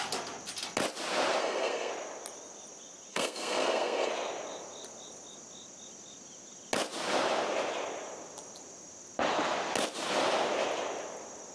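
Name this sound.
pistol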